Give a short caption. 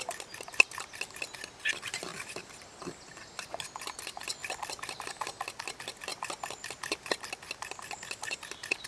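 Spoon beating oil in a small metal bowl: rapid clinking of the spoon against the bowl.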